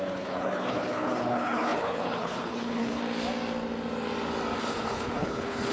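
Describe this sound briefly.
Radio-controlled model airplane's motor and propeller running in flight, a steady pitched whine with several tones whose pitch drifts slowly with throttle.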